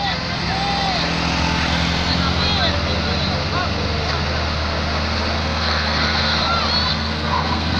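A loaded diesel dump truck's engine labouring up a steep climb, a steady low drone that grows stronger about halfway through as the truck comes closer. Onlookers' voices call out over it.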